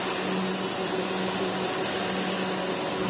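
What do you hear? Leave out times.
Popcorn production-line machinery running steadily: a constant low motor hum under an even rushing noise.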